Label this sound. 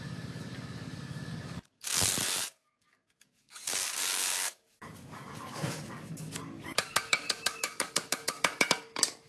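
impact wrench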